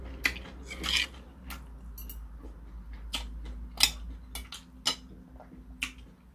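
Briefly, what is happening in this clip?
Metal chopsticks clicking and scraping against a porcelain dish as slices of boiled pork are picked up.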